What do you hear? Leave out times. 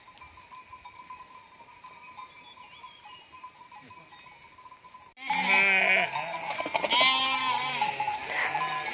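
Flock of sheep bleating.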